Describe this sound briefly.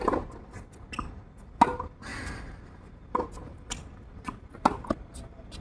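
Tennis rally on a hard court.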